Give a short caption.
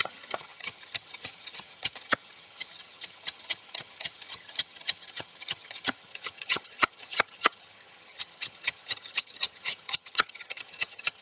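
A knife chopping and tapping into bamboo.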